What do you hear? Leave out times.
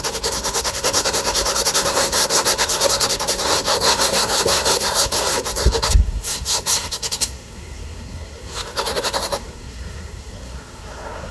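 Crayon scratching on paper.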